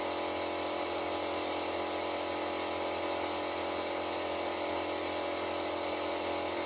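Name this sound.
car engine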